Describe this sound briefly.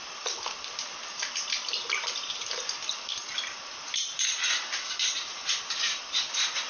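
Vinegar poured from a small bottle into a large stainless-steel stockpot: a thin stream splashing and dripping.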